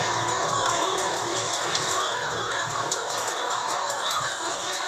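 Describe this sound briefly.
Water pouring from a plastic watering can onto potted succulents and their soil, a steady trickling splash.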